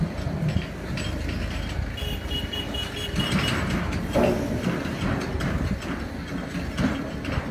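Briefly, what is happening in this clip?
A steady low rumble like an idling engine.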